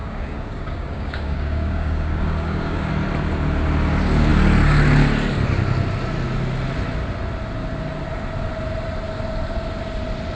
中山區晴光里, Taipei City - Walking in the alley
Walking in the alley, Environmental Noise, Site noise
Sony PCM D50+ Soundman OKM II
Taipei City, Taiwan, 27 April 2014, 10:58